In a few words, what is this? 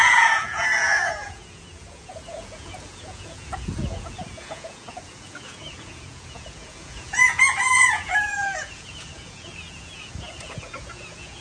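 rooster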